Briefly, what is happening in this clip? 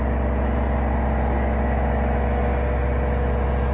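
A mobile crane's diesel engine running steadily: a constant low hum with a steady higher tone above it.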